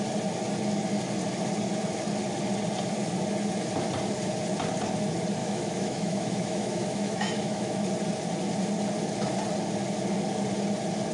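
Steady whir of a kitchen range hood exhaust fan running, with a few light knocks of a wooden spoon stirring chicken in a metal pot.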